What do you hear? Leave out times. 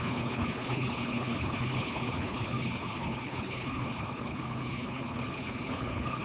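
Taiwan Railways EMU500 electric commuter train at the platform, running with a steady electrical hum, as it gets under way.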